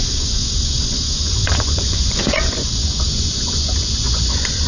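Steady high-pitched insect buzz, with a few sharp metallic clicks of pliers on a fishing hook as a fish is unhooked; the sharpest click comes about halfway through.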